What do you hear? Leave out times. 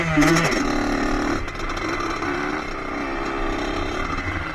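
Two-stroke dirt bike engine revving up and down as the bike rides across rough ground, its pitch climbing and dropping again and again over a steady low rush.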